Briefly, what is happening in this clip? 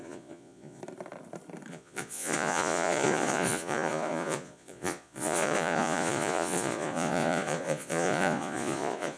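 A ball rolling around the circular plastic track of a Turbo Scratcher cat toy, making a whirring rattle that comes in repeated surges and fades as the ball is batted along.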